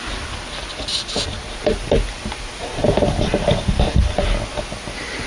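Handling noise: two sharp clicks about two seconds in, then a run of light knocks and rustles.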